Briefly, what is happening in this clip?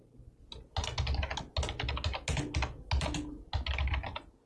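Typing on a computer keyboard.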